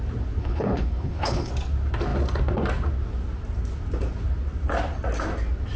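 A handful of short knocks and clatters from plastic frunk trim and parts being handled and set down, spaced a second or more apart, over a steady low hum.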